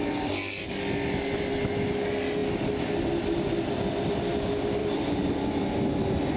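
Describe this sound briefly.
Steyr Puch's air-cooled flat-twin engine pulling hard, heard onboard over steady wind and road noise.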